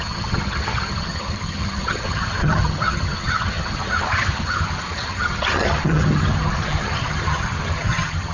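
Canoe paddling on a river: paddle strokes swishing and dripping in the water, with a few low thumps at about three, six and eight seconds.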